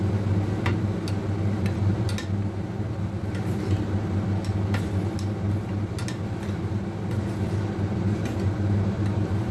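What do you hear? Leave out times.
A metal spoon clinking and scraping against a steel pan as fox nuts (makhana) are stirred into a simmering gravy, with a few sharper knocks. Under it runs a steady low hum.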